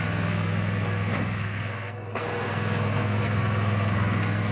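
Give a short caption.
Cub Cadet riding lawn mower's Kohler engine running steadily as the mower drives along.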